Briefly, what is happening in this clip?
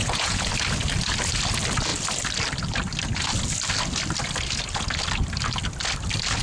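Wind buffeting the microphone, with water slapping and lapping against the hull of a small sailboat in frequent short splashes.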